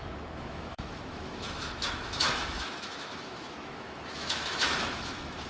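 Grevy's zebra pulling hay from a hanging metal hay rack: two bouts of rustling and rattling, each about a second long and a couple of seconds apart.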